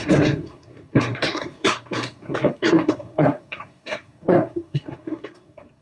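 A man laughing hard in short, breathy gasps with quiet gaps between, tailing off near the end.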